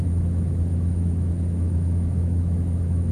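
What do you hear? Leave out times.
Cessna Caravan's turboprop engine and propeller running with a loud, steady drone that holds unchanged throughout, with a faint thin high whine above it.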